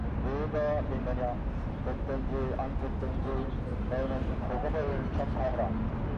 대한민국 서울특별시 강남역 - Gangnam Station, A Preacher on the Road
Gangnam Station, A Preacher on the Road
강남역, 길거리 전도사
4 October 2019